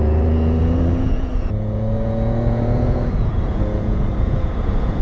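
Triumph Tiger 800's three-cylinder engine accelerating hard, its pitch climbing through the revs. The note drops at a gear change about one and a half seconds in, climbs again, then drops at another shift a little past three seconds and runs on at a steadier pitch.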